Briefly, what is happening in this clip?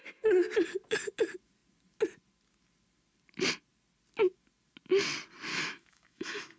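A woman sobbing: a string of short, breathy cries and gasps for breath, coming in uneven bursts.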